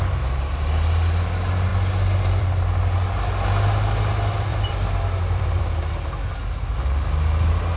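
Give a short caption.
Crawler bulldozer's diesel engine running, its low drone dropping and building again several times through the stretch.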